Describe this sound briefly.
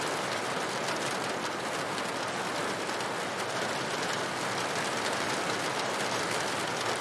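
Steady rain falling on a corrugated tin roof: an even, dense patter.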